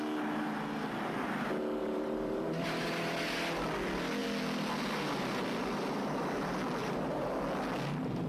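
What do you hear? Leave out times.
Two big V8 muscle cars at high speed, a 1968 Ford Mustang GT 390 and a 1968 Dodge Charger, their engines droning steadily and switching pitch as the sound cuts between the cars.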